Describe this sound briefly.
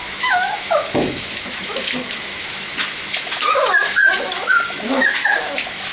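Five-week-old English springer spaniel puppies whining and yelping in short bent calls as they play, with scattered clicks and rustles of paws scrabbling on tiles and newspaper.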